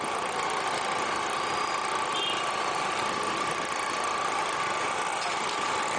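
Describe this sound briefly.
Steady street-traffic engine noise from auto-rickshaws and a motorcycle running close by, heard from a moving bicycle.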